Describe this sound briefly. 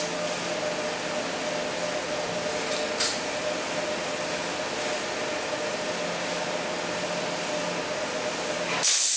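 Steady machine hum with a constant tone, typical of workshop equipment running.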